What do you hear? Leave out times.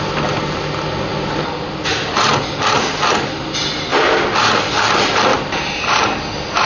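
Industrial sewing machine stitching the upper of a roller skate boot.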